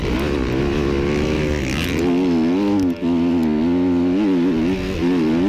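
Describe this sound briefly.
Yamaha YZ250F's four-stroke single-cylinder engine ridden hard, revving up and falling off again and again as the throttle is opened and shut.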